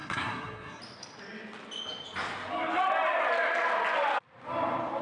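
Basketball game sounds in a large gym: a ball bouncing on the court, short high sneaker squeaks, and players' voices calling out. The sound cuts out abruptly for a moment about two-thirds of the way through and then picks up again.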